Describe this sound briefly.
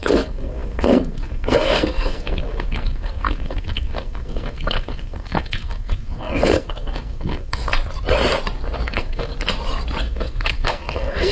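Close-miked eating of thick noodles and chunks in spicy red sauce: chewing and biting in quick, irregular mouthfuls, with crunchy bites.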